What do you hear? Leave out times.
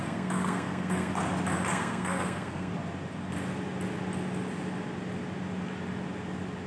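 Table tennis rallies: the ball clicking off paddles and bouncing on the STAG table in quick, irregular ticks, in three bursts with pauses between. A steady low hum runs underneath.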